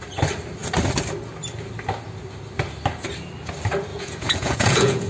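Java sparrows moving about in a wire cage: irregular light taps and rustles, with a short chirp about four and a half seconds in.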